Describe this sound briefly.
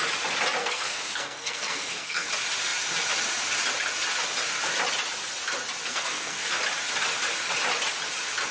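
Automatic junction-box assembly machine running: its vibratory bowl feeders keep up a steady hissing rattle of small metal parts, with irregular short clicks and clacks from the machine's moving mechanisms.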